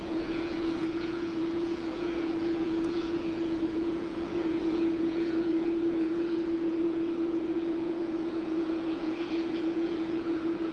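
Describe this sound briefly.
Jet airliner's engines running, a steady noise with one strong low steady tone.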